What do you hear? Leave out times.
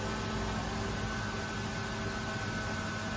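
Large commercial bowl dough mixer running, a steady motor hum with a held whine over a churning rumble as it works a batch of bread dough.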